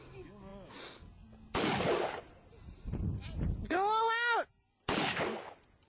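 Two shots from a Ruger SR-556 5.56 mm semi-automatic rifle, about three and a half seconds apart, each a sharp crack that dies away within about half a second.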